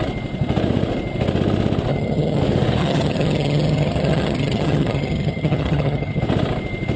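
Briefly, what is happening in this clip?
Rental kart's single-cylinder engine running at low speed close up, its firing pulses quick and even, rising and easing off in swells as the throttle is worked.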